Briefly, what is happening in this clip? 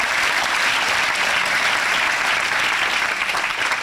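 Audience applauding steadily, dense clapping from a hall full of people.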